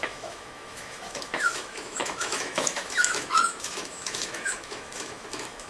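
Miniature pinscher mix puppy whimpering faintly in several short, high, falling whines, mixed with light scattered clicks and taps.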